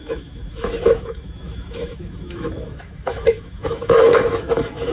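Macramé cord being worked by hand into a square knot, with soft, irregular rustles and small taps of cord and fingers against the work surface. A louder rustle comes about three and a half seconds in, as a cord is pulled out tight.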